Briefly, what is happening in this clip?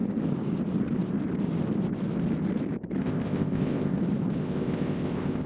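Strong wind buffeting a GoPro Fusion camera's microphones: a loud, steady rush of wind noise.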